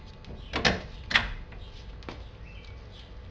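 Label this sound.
hand tools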